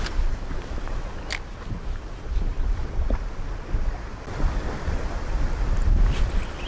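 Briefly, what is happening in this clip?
Wind buffeting the microphone on an open boat: a low rumble that swells and drops, with a few faint clicks.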